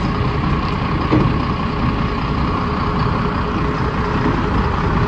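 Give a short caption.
Foden 6x6 recovery truck's diesel engine running steadily as the truck manoeuvres slowly.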